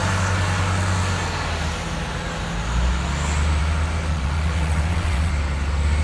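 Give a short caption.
Heavy diesel earthmoving machinery running: a steady low engine drone that shifts in pitch now and then.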